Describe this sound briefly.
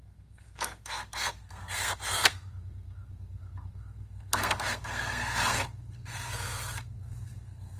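Cordless drill running in a few short bursts.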